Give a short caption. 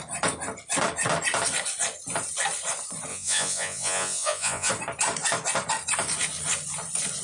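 Perforated steel ladle scraping and clinking against a metal kadai as a masala paste is stirred and fried in oil.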